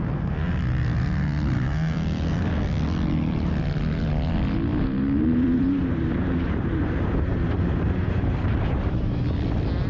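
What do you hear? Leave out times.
Motocross bike engine heard from the rider's helmet camera, revving up and down again and again as it is ridden around the track.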